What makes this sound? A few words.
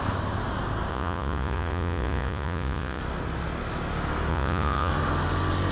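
motorcycle engine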